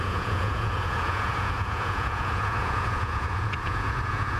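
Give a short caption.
A jump plane's engines drone steadily inside the cabin, with wind coming through the open door.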